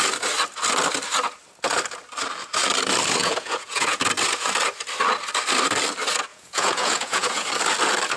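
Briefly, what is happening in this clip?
Snow shovel digging into and scraping packed snow, an irregular run of crunches and scrapes as heavy snow is cleared off a vehicle's roof and hood.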